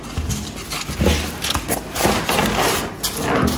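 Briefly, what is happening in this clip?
A large sheet of stiff chart paper rustling and crackling irregularly as it is handled and moved about over a table.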